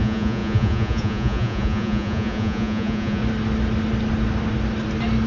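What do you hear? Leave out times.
A machine running steadily: an even hum holding one constant low tone.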